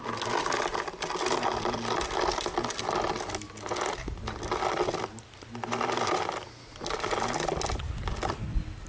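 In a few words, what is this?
ride-on toy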